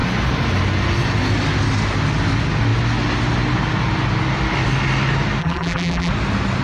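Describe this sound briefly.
Steady rumble of jammed city traffic.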